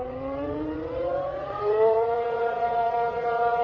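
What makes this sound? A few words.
warning siren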